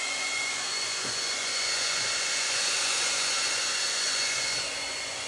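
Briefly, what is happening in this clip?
Handheld hair dryer switched on and running.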